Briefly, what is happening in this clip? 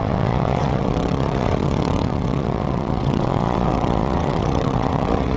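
Sport quad (ATV) engine running hard under the rider, revving up and falling back again and again through the straights and corners of a dirt track.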